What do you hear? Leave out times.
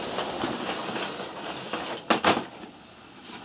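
A Diesel fabric business bag being handled.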